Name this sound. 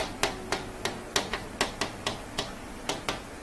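stylus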